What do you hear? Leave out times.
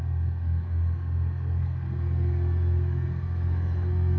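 Two-car KiHa 127 diesel railcar pulling away from a station. Its engines hum low.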